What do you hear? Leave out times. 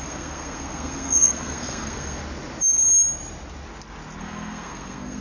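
Volvo city bus's diesel engine running close by.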